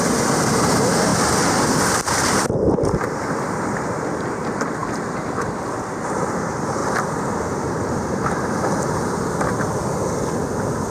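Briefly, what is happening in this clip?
Wind buffeting the microphone over rushing sea and surf, filmed at water level.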